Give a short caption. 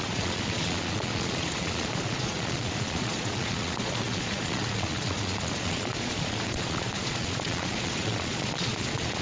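Steady light rain with scattered drips.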